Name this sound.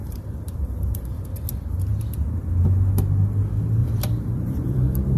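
multi-tool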